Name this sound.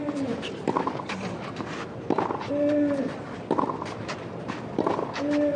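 tennis rally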